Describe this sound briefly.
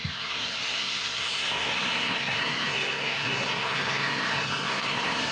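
Handheld power tool cutting into wood, its motor pitch wavering as it bites.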